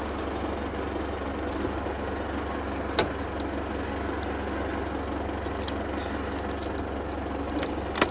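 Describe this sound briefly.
A vehicle driving, with a steady engine and road rumble. A few short sharp clicks or knocks come through.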